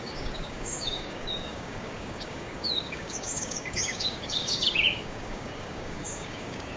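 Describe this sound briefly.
Birds chirping and calling, short high chirps scattered throughout over a steady outdoor hiss.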